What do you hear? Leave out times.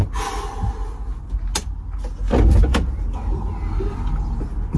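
A Mercedes Sprinter van's door being opened and handled: a series of heavy clunks and thumps against the van body.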